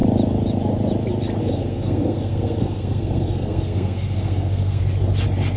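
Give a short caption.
A bird chirping.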